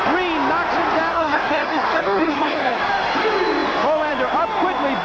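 A man's voice speaking: boxing broadcast commentary.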